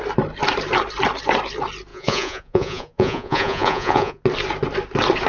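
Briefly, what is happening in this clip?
Spoon beating eggs into creamed butter and sugar in a plastic mixing bowl: a run of wet scraping strokes, broken by a few short pauses.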